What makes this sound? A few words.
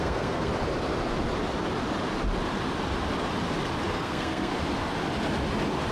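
ocean waves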